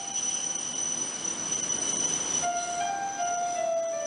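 Passenger train coaches rolling slowly through a station, steel wheels squealing in steady high tones that shift in pitch over the rumble of the bogies. The rumble swells about two seconds in.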